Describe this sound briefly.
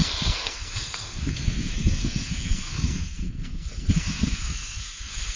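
Aerosol spray-paint can hissing in long sprays, breaking off briefly a few times.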